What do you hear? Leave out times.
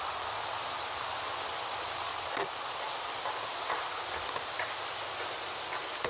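Steady hiss of road traffic.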